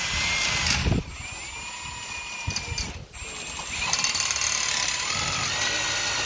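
A motor whining at a steady high pitch, cutting out and coming back at a slightly different pitch a few times. Wind gusts buffet the microphone, loudest about half a second in.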